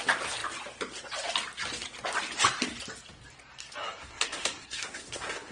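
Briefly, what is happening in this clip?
A dog splashing and lapping at the water in a shallow plastic kiddie pool.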